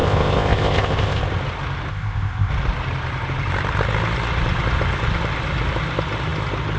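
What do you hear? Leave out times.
Massey Ferguson 35 tractor engine running steadily under load, pulling a two-furrow plough through the field.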